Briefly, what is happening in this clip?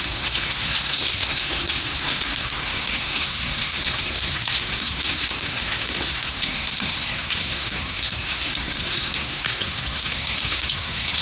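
Two thick steaks sizzling in a black steel frying pan over a wood fire: a steady hiss of frying fat dotted with fine crackles.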